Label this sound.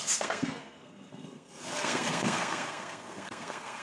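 firework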